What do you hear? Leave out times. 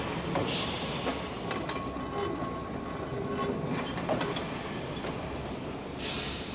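Manx Electric Railway tram car rolling slowly along steel rails and drawing to a stop.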